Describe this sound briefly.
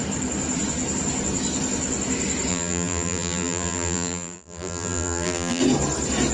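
A covered karahi of tori sabzi simmering in its own water on a gas burner.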